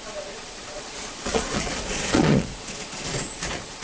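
A single loud thud a little past halfway, with softer knocks and rustling just before and after it.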